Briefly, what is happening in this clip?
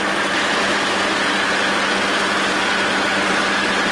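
John Deere 5320 tractor's three-cylinder diesel running steadily under load while pulling a John Deere 270 disc mower, with the mower's spinning discs cutting standing grass.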